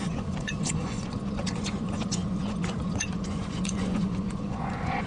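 Eating at a simmering shabu-shabu hot pot: scattered small clicks and soft mouth sounds of chewing hot beef, with chopsticks ticking, over the faint simmer of the broth and a steady low hum.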